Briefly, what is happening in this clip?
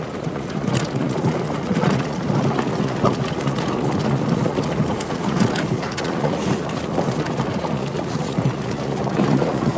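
Peugeot 306 rolling slowly over a loose gravel and stone track: tyres crunching and popping on stones in a scattered crackle over the engine's steady low hum, heard from inside the cabin.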